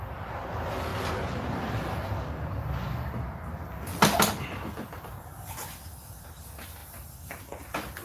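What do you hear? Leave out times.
A dirt bike being wheeled by hand over concrete and gravel: tyres rolling.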